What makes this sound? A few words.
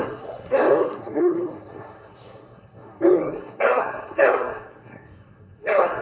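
dog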